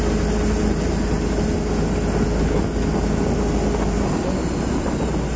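Parasail tow boat's engine running under way, a steady loud drone with a hum that fades about four seconds in, over the rush of the boat's wake.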